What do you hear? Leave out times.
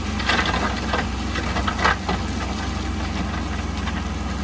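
Heavy diesel construction machinery engine running steadily.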